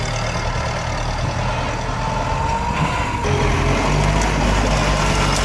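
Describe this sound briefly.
Farm tractor's diesel engine running under load as its front blade shoves tree stumps and brush, with branches cracking now and then. The engine sound breaks off and resumes abruptly several times.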